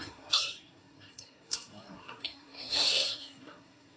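Close-up mouth sounds of eating: wet clicks and smacks, with a louder noisy burst of about half a second about three seconds in.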